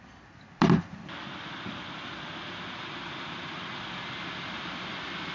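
A single computer mouse click about half a second in, press and release close together, followed by faint steady hiss.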